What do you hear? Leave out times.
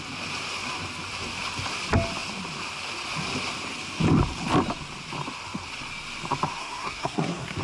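Sailing yacht driving through choppy sea: a steady rush and hiss of water and spray along the hull.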